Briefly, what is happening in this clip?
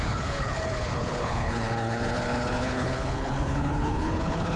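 Rotax Max 125cc two-stroke kart engine at full race pace, its revs climbing in long rising pulls and dropping back, again and again over the laps.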